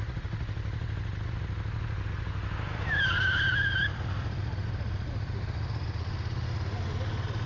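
KTM 1290 Super Duke R V-twin engine running at low, steady revs, heard from the onboard camera. A brief high squeal lasting about a second comes about three and a half seconds in.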